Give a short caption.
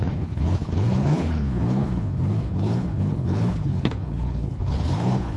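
Turbocharged BMW M50 straight-six in an E46 Compact, heard from the cabin.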